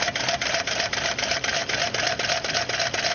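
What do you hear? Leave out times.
Homemade soda-can Stirling engine running on its own heat, its crank and flywheel linkage clicking rapidly and evenly.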